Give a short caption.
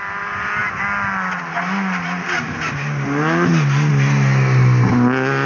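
Rally car engines at high revs on a tarmac stage, held flat out with gear changes and the pitch dropping and climbing again as a car brakes for a bend and powers away. Several car passes follow one another with abrupt cuts between them.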